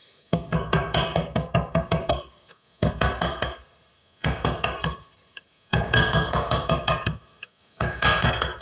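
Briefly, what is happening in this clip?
Wood chisel being struck in quick runs of blows as it chops waste out of a sawn notch in a pine board.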